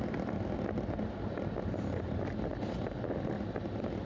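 Road and engine noise inside a moving car's cabin: a steady rumble with tyre noise and a faint steady low hum.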